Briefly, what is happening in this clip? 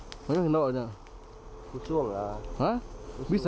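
People's voices calling out and exclaiming in short bursts, some with a wavering, drawn-out sound, over a faint steady high insect chorus.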